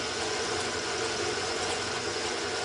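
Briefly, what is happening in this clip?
Precision Matthews PM-727M milling machine running steadily.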